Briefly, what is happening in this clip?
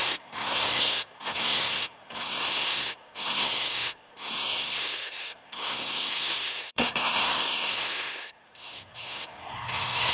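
Gouge cutting a spinning walnut blank on a wood lathe.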